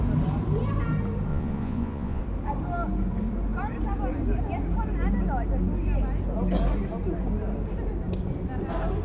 berlin, mengerzeile: bolzplatz
football world championship 2010, kids playing football in a sandlot
the city, the country & me: july 3, 2010